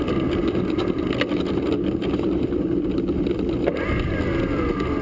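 Engine and propeller of a radio-controlled T-28 Trojan model airplane running as the plane taxis, heard close up from under the wing, with the wheels rumbling on asphalt. The engine pitch slides down in the last second or so.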